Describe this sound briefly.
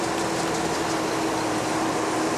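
Engines of old farm tractors driving past one after another, running steadily.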